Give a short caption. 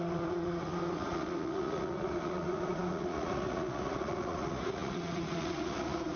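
Motorcycle engine pulling hard under acceleration.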